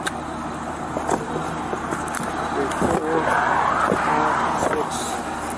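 Steady low vehicle hum with a swell of road noise from a passing car a little past the middle, and several light knocks and rustles from duct-taped packages being handled in a cardboard box.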